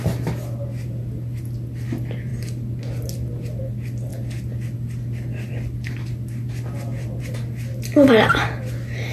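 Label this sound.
handling noise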